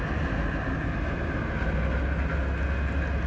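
Steady rumble and hiss of road and tram traffic, the low rumble growing louder about halfway through.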